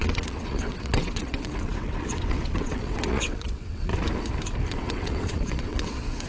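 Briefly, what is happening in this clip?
Mountain bike running fast down a dirt bike-park trail: tyres rolling over the dirt and the bike rattling over rough ground, with a heavy low rumble of wind on the microphone.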